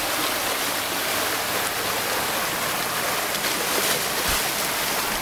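Fast-flowing river rapids rushing steadily, white water running over rocks.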